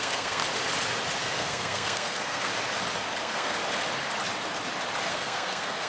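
Model railway wagons rolling past close to the microphone: a steady rushing clatter of many small wheels on the rails.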